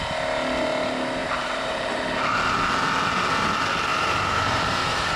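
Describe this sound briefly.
Corded angle grinder running under load as it cuts through a cracked steel chain sprocket on the conveyor shaft.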